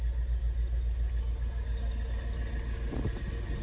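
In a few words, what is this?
truck engine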